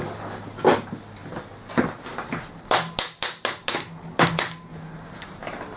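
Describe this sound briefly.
Hammer tapping on the BMW F650GS gearbox in its aluminium engine case half to knock the gear cluster loose. There are a few single knocks.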